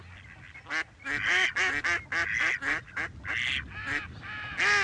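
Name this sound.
duck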